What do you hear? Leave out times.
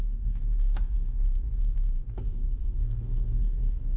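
Steady low rumble of a bicycle ride picked up by a bike-mounted GoPro: tyres on the road and vibration through the mount, with wind on the microphone.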